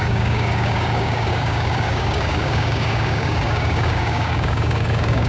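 Old belt-driven sawmill running off a tractor engine: a steady low engine drone that stays even throughout.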